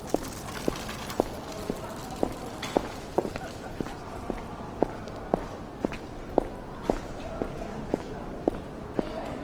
Innere Stadt, Graz, Austria - green boots, walking, listening walls